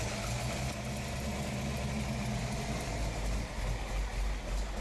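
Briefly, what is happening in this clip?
Ford Mustang Shelby GT500 'Eleanor' V8 engine revving hard as the car spins its rear tyres in doughnuts, with tyre squeal.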